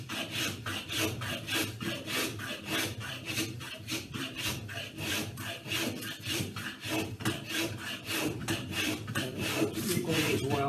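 Small hand plane shaving the edge of a wooden guitar brace held in a vise, in quick short scraping strokes about four a second. It is tapering the brace from the center out to rough in its radius.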